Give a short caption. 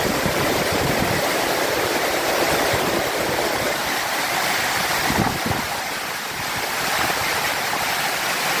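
Heavy tropical rainstorm: torrential rain and strong wind blowing into an open-sided shelter as a steady loud rush, with gusts rumbling low every so often.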